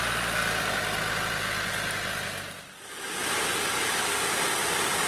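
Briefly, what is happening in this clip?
Land Rover Defender diesel engines pulling slowly up a rough track close by, one vehicle after another. The engine pitch rises and falls with the throttle over a loud steady hiss.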